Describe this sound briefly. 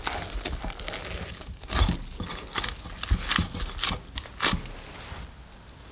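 Gloved hands kneading and punching soft, sticky bread dough in a glass bowl: squelching, with the dough tearing and pulling off the gloves in short irregular strokes.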